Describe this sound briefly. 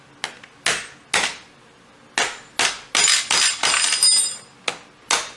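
The back of a kitchen knife striking the shell of a steamed lobster's crusher claw on a metal baking sheet, about fifteen sharp knocks at an uneven pace to crack it open.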